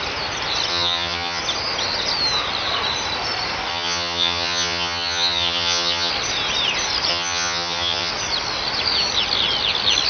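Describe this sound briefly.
Many small birds chirping and singing at once: a dense, continuous chorus of short, high calls and quick pitch sweeps.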